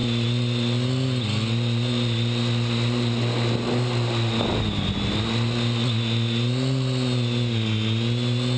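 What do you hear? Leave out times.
Parrot AR.Drone quadcopter's four electric motors and propellers running close up in flight: a steady pitched hum. Its pitch dips briefly and recovers again and again as the drone corrects its flight.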